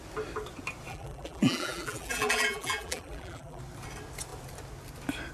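Light, irregular metal clinks and scrapes as parts are handled by hand inside the open crankcase of a small Predator engine, around the crankshaft and cam gear.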